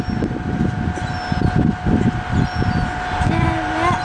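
Outdoor ambience: irregular wind rumble on the microphone over a steady faint background hum.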